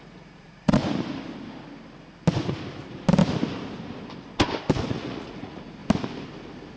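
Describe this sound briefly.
Aerial fireworks shells bursting one after another.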